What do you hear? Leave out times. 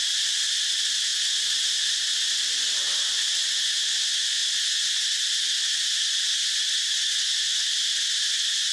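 A steady, unbroken, high-pitched insect chorus, dense and loud, with no pauses or changes.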